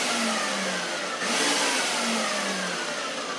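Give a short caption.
Food processor pulsed in short bursts, its blade chopping a cauliflower and Parmesan mixture.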